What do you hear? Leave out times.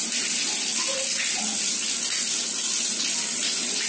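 A wall tap running in a thin stream onto a tiled floor, a steady splashing hiss of water falling over a pigeon bathing beneath it.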